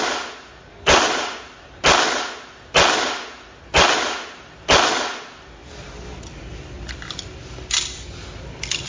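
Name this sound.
pistol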